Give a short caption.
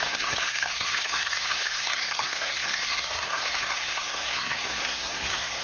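Fish slices frying in hot oil in a wok: a loud, steady sizzle with fine crackling.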